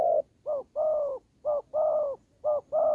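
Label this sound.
dove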